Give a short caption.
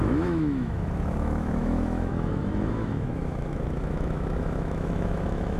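Motorcycle engine on the move, pulling through the gears, its pitch climbing slowly and dropping back at each shift.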